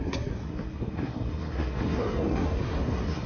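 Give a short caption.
Diesel locomotive running light at low speed: a steady low rumble of the engine and running gear.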